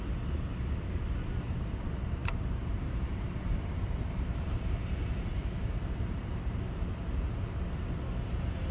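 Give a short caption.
Steady low rumble of a moored cargo ship's running machinery.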